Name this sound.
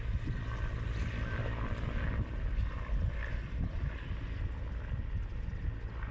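helicopter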